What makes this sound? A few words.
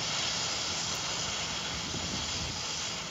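hiss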